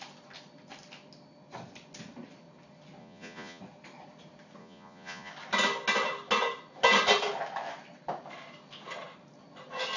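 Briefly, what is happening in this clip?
Metal dog bowl clattering and ringing as an English bulldog eats from it while a person holds and handles the bowl.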